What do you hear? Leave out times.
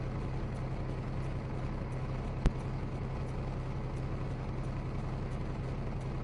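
Engine and road noise inside a truck cab, a steady low rumble.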